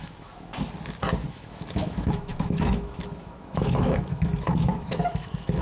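Thick buckwheat dhido stirred and beaten with a wooden stick in a metal pot: irregular knocks and thuds of the stick against the pot wall and the stiff, sticky dough, louder from about four seconds in.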